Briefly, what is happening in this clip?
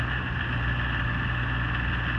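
2006 CAT 303CR mini excavator's diesel engine running steadily as its boom and stick move.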